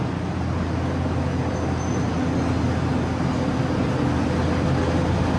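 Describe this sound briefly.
A steady diesel-engine hum of heavy demolition machinery.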